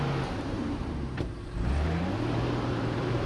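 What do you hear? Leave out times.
Four-wheel-drive safari vehicle's engine running as it drives along a rough, muddy dirt track, with steady road and tyre noise.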